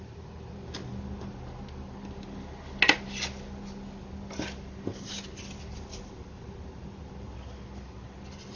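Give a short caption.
Paper scraps being handled and pressed down on a wooden tabletop: a few faint rustles and taps.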